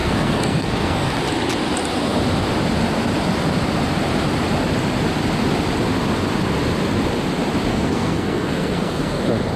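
Steady rush of a fast-flowing river over rocks.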